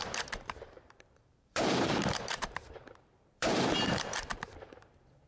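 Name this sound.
rifle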